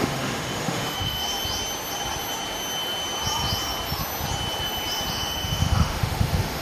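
Forest ambience: insects keep up a steady high drone while small birds give short chirps through the middle. Low rumbling comes in near the end.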